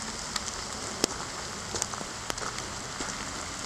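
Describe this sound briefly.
Steady rain falling, with many sharp raindrop taps close to the microphone.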